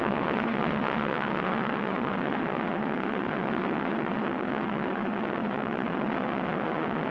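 Steam locomotive running at speed through a tunnel: a steady din of train noise that drops off near the end as the train comes out into the open.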